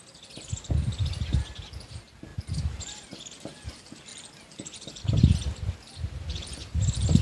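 Insects and birds chirping in the background, a busy run of short high chirps that goes on throughout. Over it come a few brief low thuds and rumbles, the loudest about a second in and again around five and a half seconds.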